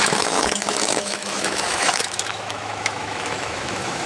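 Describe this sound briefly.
Car tyre rolling slowly over plastic toys on gritty concrete, crushing them: the crunch of grit under the tread with clusters of sharp plastic cracks as each toy breaks. Several separate crushes follow one another, each starting abruptly.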